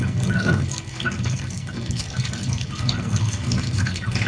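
Coconut water pouring in a thin, steady stream from a hole bored in a green coconut, splashing into the liquid already in a steel bowl.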